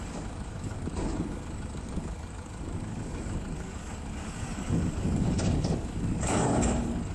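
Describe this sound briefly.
Heavy tipper dump truck's diesel engine running steadily while the raised bed tips its load of soil and rocks.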